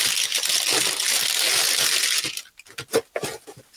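Paper packing crinkling and rustling as a shoe is lifted out of its cardboard shoebox for about two and a half seconds, followed by a few light clicks.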